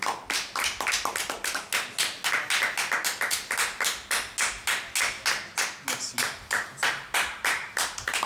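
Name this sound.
clapping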